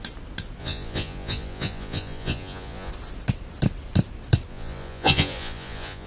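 Sharp knocks, about three a second for some four seconds, then a quick pair near the end: a tarp's guy-line stake being tapped into the ground.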